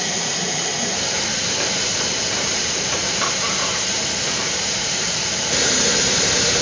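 Potato chips frying in oil in an aluminium pan over a portable gas-cylinder burner: a steady hiss and sizzle, louder from about five and a half seconds in.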